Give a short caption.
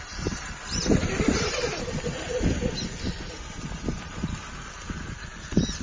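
Axial Capra RC rock crawler driving over rock, its small electric drive and tyres working against the stone.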